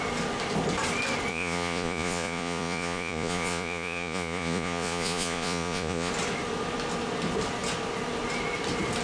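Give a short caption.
KiHa 40 diesel railcar running along the line, heard from inside the cab: a steady engine hum with irregular clicks and knocks from the wheels on the track.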